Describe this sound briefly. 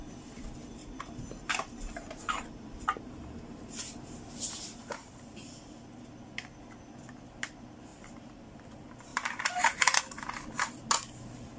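Small plastic toy cake slices handled and set down on plastic play plates.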